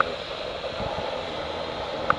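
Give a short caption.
Venison steaks sizzling on a gas grill over an infrared searing burner: a steady hiss.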